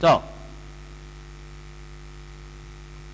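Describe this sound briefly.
Steady electrical mains hum on the recording.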